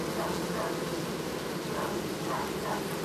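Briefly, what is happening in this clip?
Honeybees buzzing in a steady, continuous hum.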